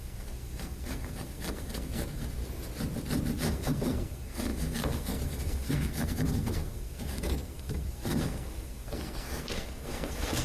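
Irregular scratching and small clicks of a hand tool picking and prying worm-eaten wood out of an old wooden boat plank. The wood is hollowed out by woodworm, so it comes away in small crumbling pieces.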